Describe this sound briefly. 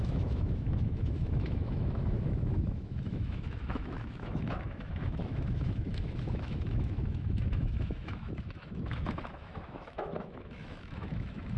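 Mountain bike descending a dry, stony trail: wind rumbling on the camera's microphone, tyres rolling over dead leaves and loose stones, and the bike clattering in short knocks over the bumps.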